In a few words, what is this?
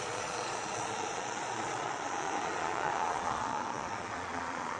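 vehicle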